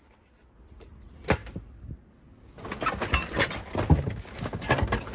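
Old toys being rummaged through in a cardboard box: hard plastic pieces and cardboard game boxes knocking and rustling against each other. There is one sharp knock about one and a half seconds in, then a busy jumble of clatter through the second half.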